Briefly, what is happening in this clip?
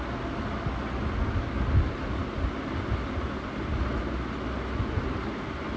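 Vermicelli-coated cutlets shallow-frying in a pan of hot oil: a steady sizzle over a low, uneven rumble.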